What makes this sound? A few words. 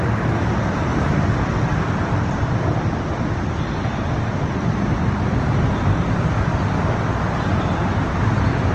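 road traffic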